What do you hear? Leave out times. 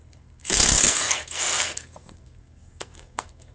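Milwaukee Fuel cordless impact wrench (1400 ft-lb) with a Sunex 14 mm 12-point impact socket hammering crankshaft main-cap bolts loose on a bare engine block. There are six short bursts, each a sharp hammering start that drops to a quieter run as the bolt spins out.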